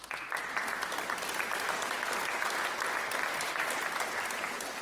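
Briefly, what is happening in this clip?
Audience applauding.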